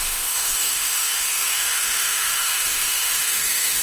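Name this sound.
circular saw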